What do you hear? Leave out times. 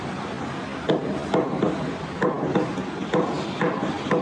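Butcher's cleaver chopping goat meat on a round wooden chopping block.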